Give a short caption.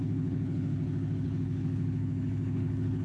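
Lifted 1985 Ford F-150 pickup with a Ford Racing crate engine, idling steadily.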